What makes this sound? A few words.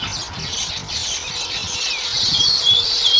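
weaver bird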